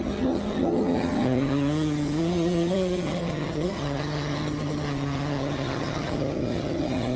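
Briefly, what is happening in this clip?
Motocross dirt bike engine, heard from on board, revving up and dropping back over and over as the rider accelerates, shifts and rolls off along the track.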